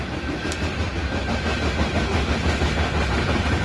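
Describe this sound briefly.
Coal train hopper cars rolling past, steel wheels clicking over rail joints over a steady rumble with a faint high whine.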